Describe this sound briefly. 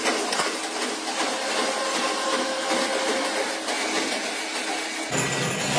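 Oil filter production machinery running: a steady motor whine over a jumble of clicks, clatter and hiss from the metal base plates being worked.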